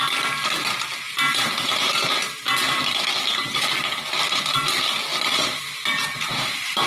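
Blood cockles in their shells being stir-fried in a wok in spice paste: a steady sizzle, with repeated strokes of the spatula scraping the pan and the shells clattering.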